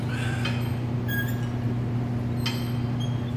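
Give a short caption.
Cable crossover machine clinking as the D-handles and cable fittings knock and rattle through the reps.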